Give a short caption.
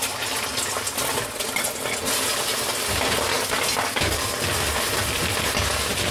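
Fried rice sizzling hard in lard in a hot wok, stirred and tossed with a ladle that scrapes and clacks against the pan over and over.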